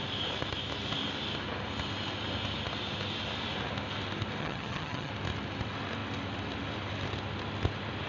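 Stick (shielded metal arc) welding: the arc of a covered electrode crackling and sizzling steadily as the rod burns into a steel box, with a few small pops.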